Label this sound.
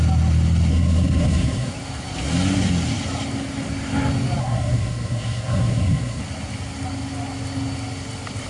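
truck engine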